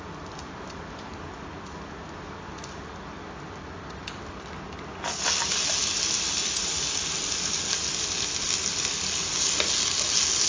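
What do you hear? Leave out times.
Sliced onions and garlic sizzling in hot oil in a metal wok, stirred with a wooden spatula that scrapes and clicks against the pan.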